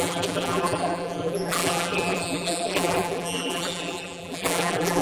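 Badminton rackets striking the shuttlecock in a doubles rally: three sharp hits, the second about a second and a half after the first and the third about three seconds later.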